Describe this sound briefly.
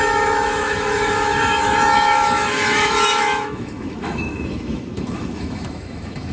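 An EMD GP38-2 diesel locomotive sounds its horn: the tail of one blast, a short blast.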